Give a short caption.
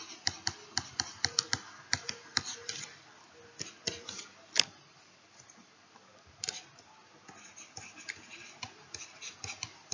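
Keys being pressed in quick, irregular runs of sharp clicks.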